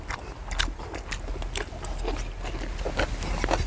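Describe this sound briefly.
People chewing hamburger steak with forks and knives clicking and scraping on a cast-iron cauldron-lid griddle.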